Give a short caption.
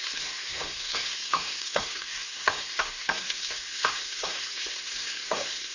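Fried rice made with day-old rice, egg, peas and carrot sizzling in a frying pan as it is stir-fried.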